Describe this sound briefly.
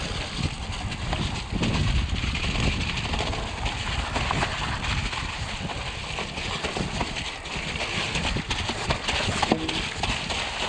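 Mountain bike riding down a muddy, leaf-strewn trail.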